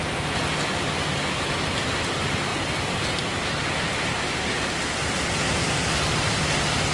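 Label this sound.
rain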